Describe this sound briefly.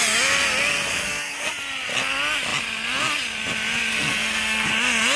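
Small two-stroke nitro (glow-fuel) engines of radio-controlled cars, revving up and down over and over as the cars are driven, with a steady lower engine note underneath.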